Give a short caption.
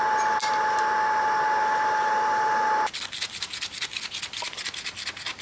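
A belt grinder running as a small metal part is held against the belt, a loud steady hiss with a low hum.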